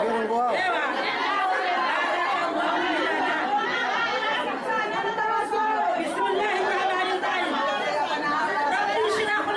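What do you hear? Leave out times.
Many women's voices overlapping in a crowded room, one of them amplified through a handheld microphone. The sound is loud and continuous, with no pauses.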